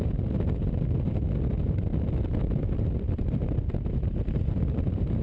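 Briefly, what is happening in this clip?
Steady wind rush and road noise from a motorcycle cruising at road speed, heavy and low, with no change in pace.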